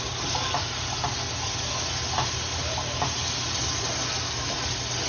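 Onion-and-spice masala with ginger-garlic paste sizzling steadily in hot oil in a nonstick pan, stirred with a wooden spatula, with a few faint ticks and scrapes. This is the masala being fried down (kosha) before the meat goes in.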